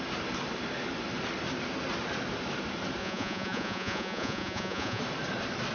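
A train rolling through a station at speed: a steady, loud rumble of wheels on rails with repeated clacks as the wheels cross rail joints.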